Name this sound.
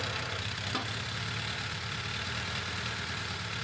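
tractor engine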